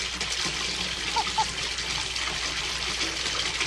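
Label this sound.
bath water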